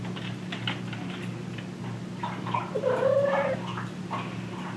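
Female tabby cat in heat giving one low, drawn-out yowl about halfway through, the calling typical of a queen in season.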